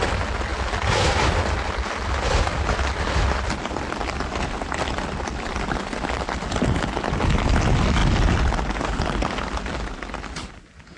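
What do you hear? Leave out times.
Plastic tarpaulin rustling and crinkling as it is pulled and spread over a log frame, in several louder swells over a steady hiss.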